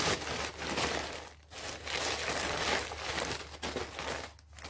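Plastic mailing bag and clear plastic wrapping crinkling and rustling as they are handled and pulled apart, with a brief lull about one and a half seconds in and quieter toward the end.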